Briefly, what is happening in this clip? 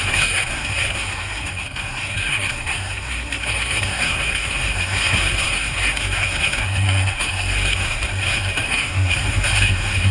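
Steady road and wind noise from a car cruising at highway speed.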